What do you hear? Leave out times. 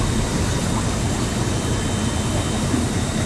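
Steady hum and hiss of aquarium equipment running, with faint high steady whines over it.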